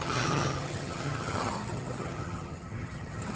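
Steady low background hum, with a sharp click shortly after the start and a brief soft rustle just after it.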